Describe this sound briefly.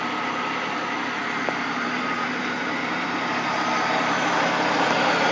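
Jaguar X300's 4.0-litre straight-six idling steadily while running only on petrol vapour drawn from a can into the throttle body, with the fuel pump disconnected.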